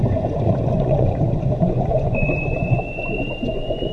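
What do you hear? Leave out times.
Muffled water noise heard underwater.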